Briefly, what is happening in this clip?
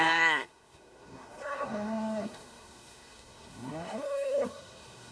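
Cattle mooing.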